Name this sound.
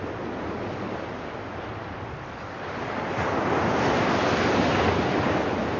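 ocean waves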